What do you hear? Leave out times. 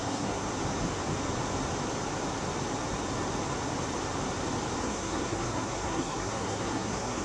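Steady, even rushing noise of small surf washing onto a beach, with breeze flutter on the microphone.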